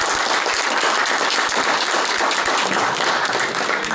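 Audience applauding, a dense wash of many hands clapping that thins out and dies away near the end.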